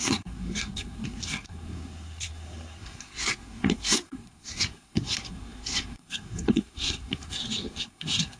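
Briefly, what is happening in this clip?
Close-up journaling handling sounds: metal tweezers clicking and tapping as paper stickers are picked up and pressed onto a kraft-paper page, with paper rustling and scratching.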